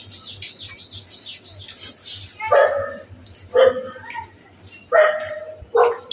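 A dog barking off-camera: four short single barks, each about a second apart. Faint high chirps come before them.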